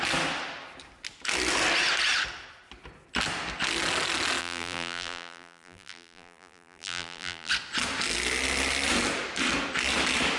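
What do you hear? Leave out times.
Cordless impact driver hammering 3/8-by-2-inch lag screws up into the ceiling, pre-driving them.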